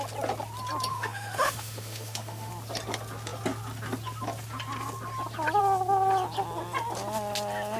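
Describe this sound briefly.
A flock of hens clucking as they feed.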